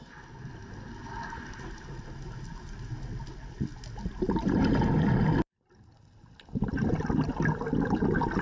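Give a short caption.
Underwater recording of scuba breathing.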